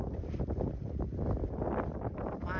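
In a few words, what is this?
wind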